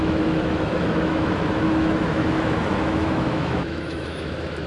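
City street traffic noise with a steady low hum. About four seconds in the background changes, and near the end a vehicle's reversing alarm starts beeping at about one beep a second.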